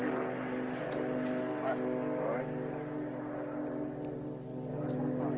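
A steady drone from a propeller aircraft flying overhead, holding an even pitch. Faint voices can be heard underneath.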